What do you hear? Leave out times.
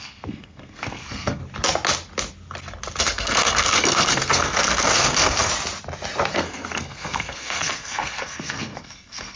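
Paper being handled and torn close to the microphone: rustling, small taps and clicks.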